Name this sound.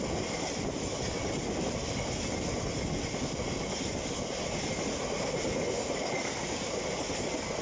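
freight train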